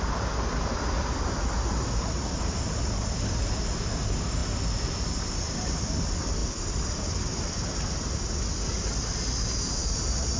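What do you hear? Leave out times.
A steady, high-pitched chorus of insects in the trees, with a low rumble of wind on the microphone underneath.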